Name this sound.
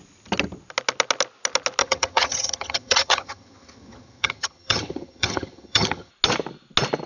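hammer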